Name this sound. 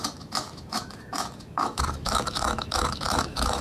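mortar and pestle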